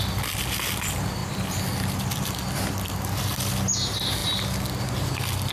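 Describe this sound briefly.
Clear plastic packet crinkling and rustling as chocolate crumb topping is shaken out onto cheesecake in a metal mess tray.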